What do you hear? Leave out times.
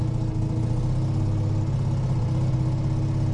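1985 Mazda RX-7's rotary engine and homemade stainless-steel-wool-packed exhaust running steadily, heard from inside the cabin, a low droning hum that grows slightly louder. It measures about 88 to 90 dB in the cabin.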